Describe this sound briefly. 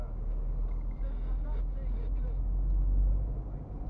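Car interior engine and road noise picked up by a dashcam while driving.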